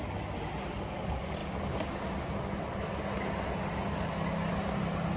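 Steady background hum and noise of a shop, with a single sharp click about one and a half seconds in.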